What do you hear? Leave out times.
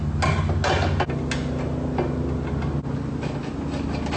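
Light plastic clicks and knocks as a small generator's recoil-starter cover is handled and fitted back onto the engine housing.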